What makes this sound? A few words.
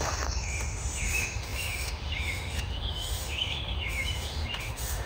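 bird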